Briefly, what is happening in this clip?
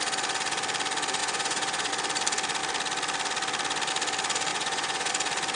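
Super 8 film projector running: a steady mechanical whir with one constant tone through it.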